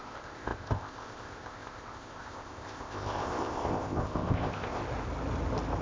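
Rain-swollen muddy stream rushing over rocks, a steady wash of water noise that grows a little louder about halfway through.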